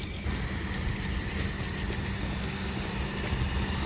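Car engine running steadily, a constant low drone with an even level.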